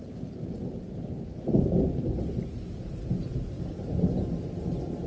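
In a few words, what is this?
rumble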